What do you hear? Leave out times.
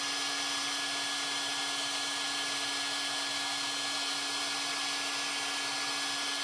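Electric heat gun blowing steadily with a constant fan whine, shrinking adhesive-lined marine heat-shrink tubing over a soldered wire splice.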